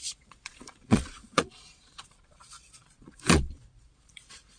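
Three dull thumps with small clicks and rustles between: things being handled and set down inside a car. The thumps come about a second in, half a second later, and about three and a half seconds in.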